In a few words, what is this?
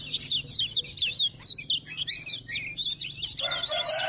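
white-eye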